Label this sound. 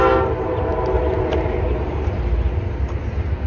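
train horn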